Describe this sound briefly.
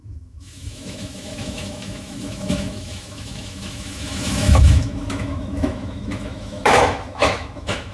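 Kitchen tap running into a stainless-steel sink while steel idli mould plates are rinsed, the water coming in stretches, with metallic clinks and clatter as the plates knock together.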